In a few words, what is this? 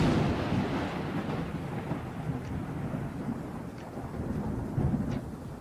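thunder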